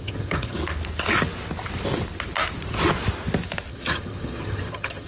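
Pale blue slime being squeezed and kneaded by hand, crunching with irregular sharp clicks and pops. The loudest snaps come about two and a half seconds in and again near the end.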